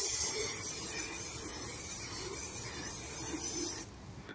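Aerosol can of art fixative spraying in one continuous steady hiss, which stops about four seconds in.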